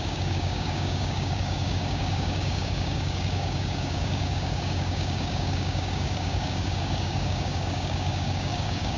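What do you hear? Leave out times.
Steady low drone of the engine driving the sand dredge and water pump, with the continuous hiss of a high-pressure water jet spraying into the wet sand.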